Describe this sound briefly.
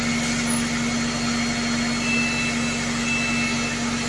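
Double-decker bus running in the garage.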